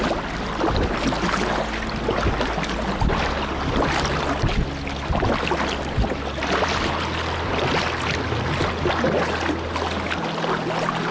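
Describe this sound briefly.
Sea kayak being paddled: the Werner paddle blades dip and splash into the lake on alternating sides at a steady pace, with water washing along the hull.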